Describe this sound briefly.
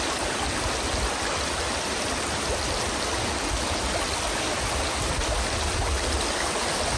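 Shallow stream rippling steadily over rocks in a riffle, with a low rumble underneath through the first two-thirds.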